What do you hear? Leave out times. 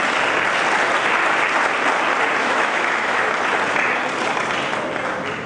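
Audience applauding steadily.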